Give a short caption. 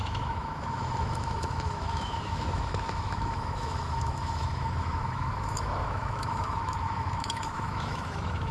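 Steady low rumble and a constant high hum, with a few sharp clicks from handling a spinning rod and reel and faint bird chirps.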